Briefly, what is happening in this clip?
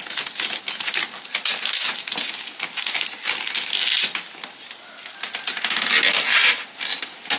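Vinyl wrap film crackling and crinkling as it is pulled and stretched over a car door.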